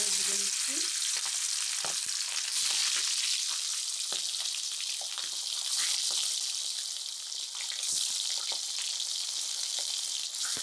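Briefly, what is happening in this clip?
Turmeric-coated fish pieces frying in hot oil in an aluminium kadai.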